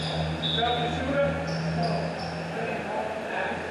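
Basketball gym sounds: a couple of sharp thuds from a bouncing basketball, short high sneaker squeaks on the court floor, and scattered voices over a steady low hum.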